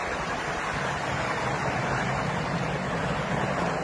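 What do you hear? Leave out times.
A 7.25-inch gauge miniature train running along its track: a steady rumble of wheels on the rails with a faint low hum from the locomotive.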